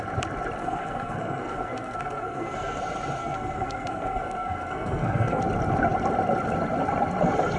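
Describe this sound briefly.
Boat engine running at speed with spray hissing off the hull.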